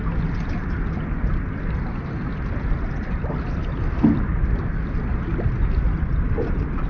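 Steady wash of river water moving around a boat, with a little wind on the microphone, and a couple of faint short squeaks about halfway through and near the end.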